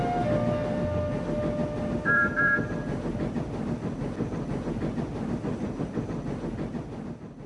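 Steam locomotive running with a rhythmic chuffing, giving two short whistle toots about two seconds in, then fading away at the end.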